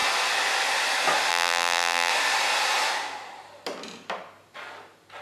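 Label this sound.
hair dryer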